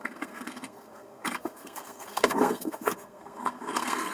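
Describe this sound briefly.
Knife blade being drawn through leather, cutting a strap along a scored line: faint, repeated scraping strokes with small clicks and ticks between them.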